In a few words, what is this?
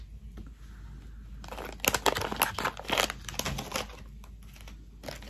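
plastic bag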